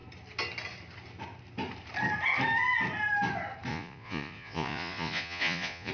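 Rustling and small clicks of cloth-wrapped copper winding wire being pulled loose from a burnt welding-machine transformer. About two seconds in, an animal call sounds once, held for about a second and falling slightly in pitch.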